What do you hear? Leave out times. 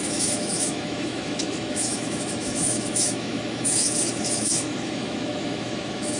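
Small servo motors in a handheld haptic controller whirring in short, high-pitched bursts as its fingertip platform tilts to render a virtual object, over a steady low hum.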